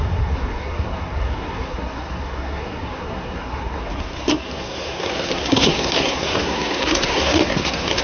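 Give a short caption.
Shallow rocky mountain stream flowing, a steady rush of water.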